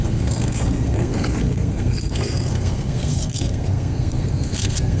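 Scattered light clicks and clinks of small metal parts being handled against a wooden crossbow stock during a repair, over a steady low rumble.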